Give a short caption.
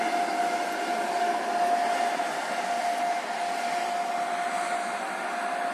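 Siemens ER20CF diesel-electric locomotive passing on its own. Its sound swells as it draws level and fades as it moves away, with a steady high-pitched whine throughout and a run of sharp clicks while it is close.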